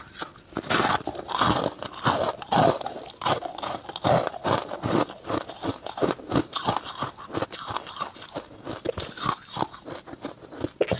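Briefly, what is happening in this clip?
Frosted purple ice blocks being bitten and chewed: dense sharp crunches and cracks as the ice breaks between the teeth, with louder clusters of bites now and then.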